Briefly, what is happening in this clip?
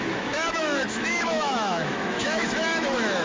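Several midget race cars' engines running hard on a dirt oval, their pitch rising and falling over and over as the cars pass through the turns.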